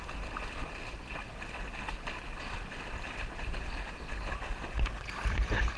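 River water sloshing and splashing right at a waterproof action camera held at the surface, with a few sharp splashes or knocks about four and a half seconds in.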